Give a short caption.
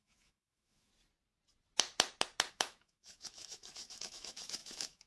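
Hands tearing and crinkling the plastic wrapper off a ball-shaped lollipop, with clicks and knocks as the hollow plastic shell is handled and opened.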